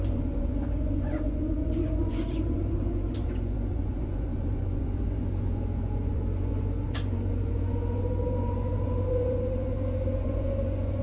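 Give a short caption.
Interior of a Queensland Rail EMU electric train: a steady hum and rumble.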